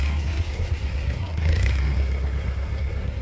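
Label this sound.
tractor engine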